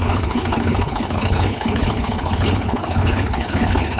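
Sonalika farm tractor's diesel engine running steadily, close by, with a rapid, even low throb.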